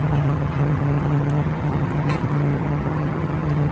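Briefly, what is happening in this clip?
City street traffic: vehicle engines running and cars passing.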